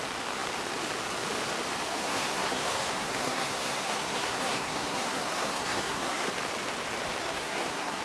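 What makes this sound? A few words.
rain and runoff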